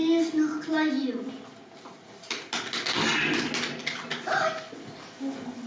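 A child reciting into a microphone, then a short round of hand clapping lasting about a second and a half, then a few more words from a child.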